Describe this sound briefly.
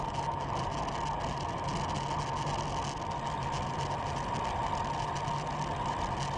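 Steady rush of wind and road noise on a helmet-mounted camera while cycling along a city road, with motor traffic running alongside.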